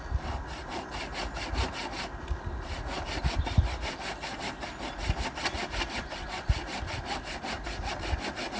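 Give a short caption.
Hand saw cutting through a branch of a fallen tree in quick, even back-and-forth strokes.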